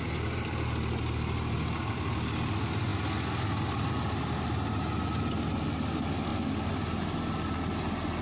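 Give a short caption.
Massey Ferguson tractor's diesel engine running steadily under load as it pulls a rotary tiller through a flooded paddy field. The sound grows a little louder as the tractor comes closer.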